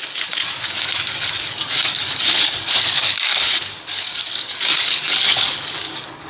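Bubble-wrap packaging crinkling and rustling in irregular bursts as a metal drum stand is pulled out of it, dying away in the last two seconds.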